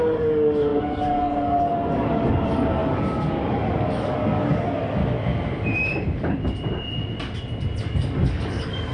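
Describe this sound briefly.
Keisei 3700-series electric train heard from inside the car, running on the rails as it slows into a station.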